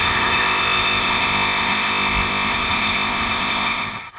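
Electric hydraulic car jack running steadily, its motor and pump driving the ram up against a bent tie rod to straighten it. The sound cuts out for a moment near the end, then resumes.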